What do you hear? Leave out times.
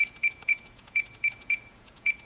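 Handheld multimeter's keypad beeping at each press of the arrow button as the trend-graph cursor is stepped along.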